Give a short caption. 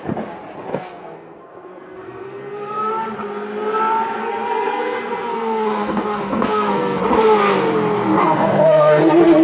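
Racing car engines at high revs through hairpin bends.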